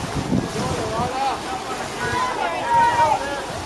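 Wind buffeting the microphone at an outdoor pool, then high-pitched voices shouting and calling from about a second in, rising and falling in pitch.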